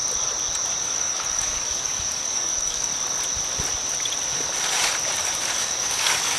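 Insects droning in the riverside woods: one steady, unbroken high-pitched buzz.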